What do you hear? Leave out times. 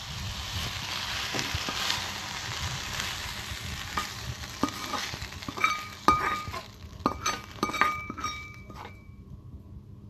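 Mint and coriander leaves sizzling in oil in a kadai while a steel spoon stirs them.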